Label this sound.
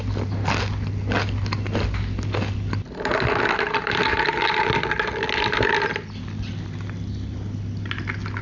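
french fry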